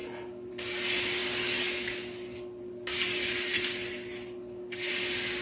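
A hand rubbing over the plastic release film of a diamond-painting canvas: long hissing strokes of about one and a half to two seconds each, with short breaks between them.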